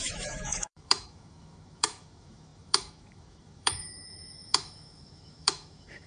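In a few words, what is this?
metronome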